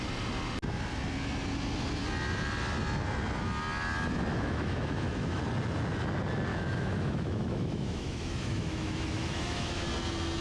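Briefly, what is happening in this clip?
Kawasaki Ninja 250R parallel-twin engine through an aftermarket WRX exhaust, heard from the saddle at riding speed under heavy wind noise. The engine note holds, drops away and climbs again several times as the throttle is rolled on and off through the bends.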